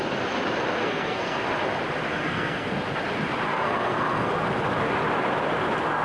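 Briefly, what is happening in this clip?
Boeing CH-47 Chinook tandem-rotor helicopter in flight, its two rotors and twin turboshaft engines making a steady, dense rotor-and-engine noise.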